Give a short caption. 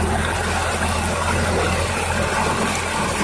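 Steady rush of a shallow rocky stream flowing over stones, with a low steady rumble underneath.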